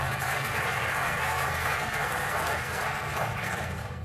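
Audience applauding: a dense patter of many hands clapping that dies away near the end.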